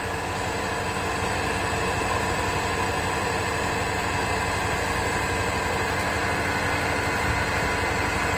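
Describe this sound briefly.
An engine running steadily at an even speed.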